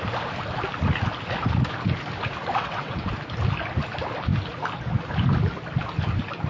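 Water splashing and lapping around floating fish-farm net cages while fish are fed, with irregular gusts of wind rumbling on the microphone.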